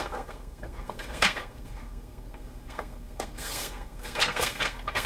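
Paper rustling as a sheet is handled and slid on a plastic sliding paper trimmer, with several short scraping strokes of the trimmer's blade carriage run along its rail to cut the sheet.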